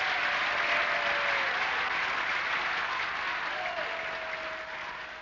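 Large concert audience applauding and cheering, a dense wash of clapping that slowly dies down toward the end.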